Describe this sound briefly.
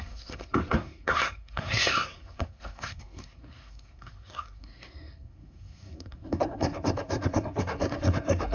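A coin scratching the coating off a paper scratchcard.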